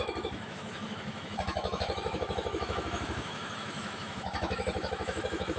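Engine-driven sawmill saw cutting a large timber beam as it is fed along the table. The machine runs steadily, with a rapid pulsing beat that swells for about two seconds at a time and eases in between.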